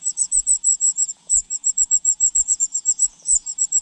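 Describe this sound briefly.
Cuckoo chick begging: a very high, fast chittering call kept up in long trains with brief breaks.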